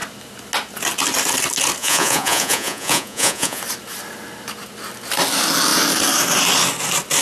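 Spyderco Tenacious folding knife cutting and scraping through the packing tape on a cardboard shipping box: a run of sharp clicks and scratches, with a longer rasping stretch about five and a half seconds in.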